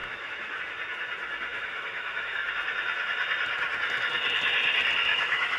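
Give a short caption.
Model train running along the layout's track.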